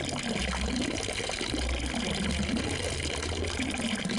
Florac, Traverse du Fourniol, the fountain
Florac, France, 14 July 2011, 19:53